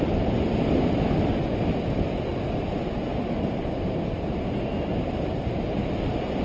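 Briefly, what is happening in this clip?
Steady low wind noise buffeting the camera microphone, from the airflow of a paraglider in flight.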